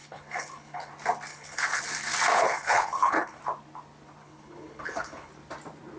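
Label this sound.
pouring water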